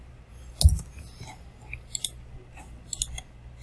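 A computer mouse clicking, several separate faint clicks spread through the moment as the on-screen document is clicked and scrolled.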